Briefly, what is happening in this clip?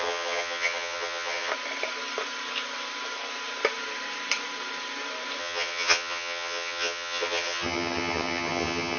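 Small clicks and taps of a screwdriver and screws working on the metal case of a computer power supply, over a steady hiss.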